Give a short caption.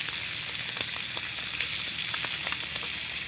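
Thick-cut bacon and eggs sizzling in a cast iron skillet: a steady frying hiss with scattered small pops.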